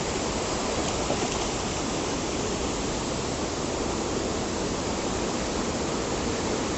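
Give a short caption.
Shallow stream rushing over rocks: a steady, unbroken wash of water noise.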